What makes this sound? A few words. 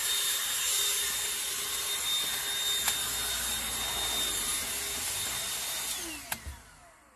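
vacuum cleaner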